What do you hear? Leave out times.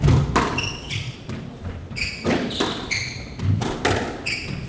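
Squash rally.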